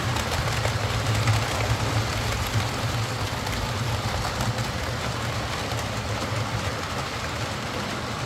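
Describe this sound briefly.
OO gauge model trains running on a layout: a steady electric-motor hum with the rumble of wheels on the track.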